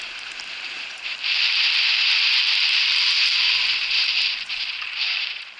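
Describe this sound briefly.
Skis scraping over hard-packed snow as they carve turns down a groomed piste.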